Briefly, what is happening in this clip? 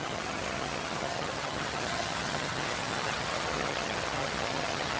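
Steady rush of a fast mountain river running over rocks, an even hiss with no breaks.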